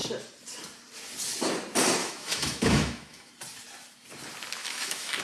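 Cardboard boxes scraping and rustling as an outer shipping carton is slid up off a boxed product, with two hard thumps about one and a half and two and a half seconds in, the second the loudest.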